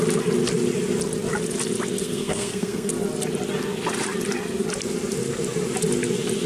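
Pond water splashing and dripping as macaques swim and wade, small scattered splashes over a steady low background noise.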